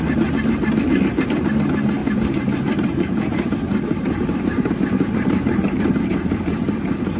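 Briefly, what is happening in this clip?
4-inch scale miniature steam traction engine on the move, heard up close from the driver's seat: a steady mechanical rumble of its engine and running gear.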